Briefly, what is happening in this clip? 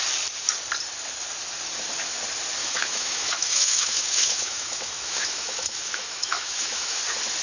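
Garden hose spray hissing and spattering onto grass while a wire fox terrier jumps and bites at the stream, with many small sharp splats and ticks throughout.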